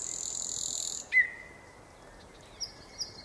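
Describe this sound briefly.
Nightingale singing.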